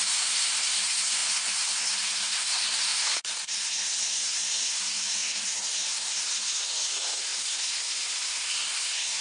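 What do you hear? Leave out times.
Hot-air welder for PVC-coated duct hose running: a steady hiss of hot air from its nozzle over a low steady machine hum.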